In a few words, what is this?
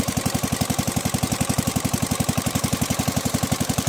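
water pump engine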